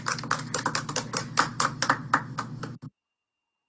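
A small group clapping hands, fast and uneven, which cuts off suddenly about three seconds in.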